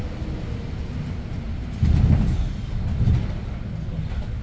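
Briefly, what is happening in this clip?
The Hyundai New Super Aero City bus's C6AF CNG engine running, heard from inside the cabin.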